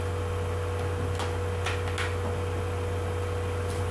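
Steady low electrical hum with a thin higher tone over it, and three faint clicks between about one and a half and two and a half seconds in, from a CD and its plastic case being handled.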